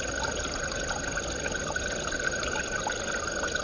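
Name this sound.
water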